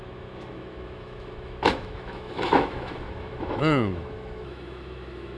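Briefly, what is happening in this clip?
John Deere 160G LC excavator's diesel engine running under load as it tears down a building.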